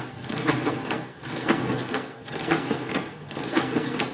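Victor manual adding machine worked by its hand crank, pulled over and over at about one stroke a second. Each stroke is a clattering run of gear and ratchet clicks as the machine adds the entered number again, doing multiplication by repeated addition.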